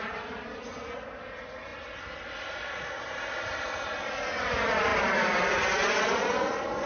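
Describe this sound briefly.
Kingtech K102 model jet turbine in a radio-controlled Mirage 2000 flying past.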